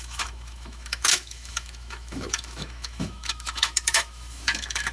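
Clicks and knocks of a PS4 power supply's plastic housing being pried open and its circuit board lifted out, with a sharp snap about a second in as the loudest and a few more clicks near the end.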